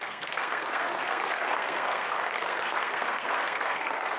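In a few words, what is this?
applause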